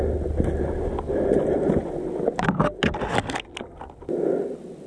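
Rustling and crackling of dry fallen leaves and twigs as a player moves, with a quick run of sharp snaps and clicks around the middle. A low rumble from wind or handling on the microphone runs underneath.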